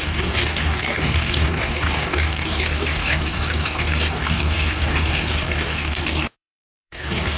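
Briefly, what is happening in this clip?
Water trickling steadily, as from a garden pond, with a faint low hum underneath.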